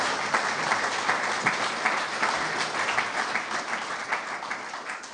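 Audience applauding: many hands clapping at once, dying away over the last couple of seconds.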